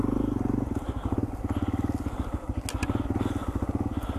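Yamaha TW200's single-cylinder four-stroke engine running at low speed while riding a trail, its separate firing pulses plainly audible, a little louder for the first second. A couple of sharp clicks come about three seconds in.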